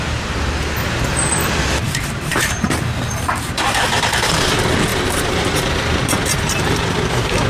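Steady low hum of a motor vehicle engine running nearby. About two to four seconds in, a few short scraping strokes of a large knife cut into an ocean sunfish's thick skin.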